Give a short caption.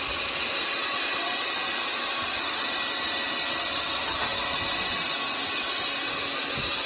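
Hobot window-cleaning robot's suction fan running steadily, a continuous whir with a few steady high tones, as the robot crawls across a glass pane.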